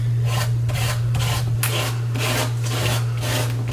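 Plastic applicator scraping flexible modeling paste across a stencil on paper, in short repeated strokes about three a second, over a steady low hum.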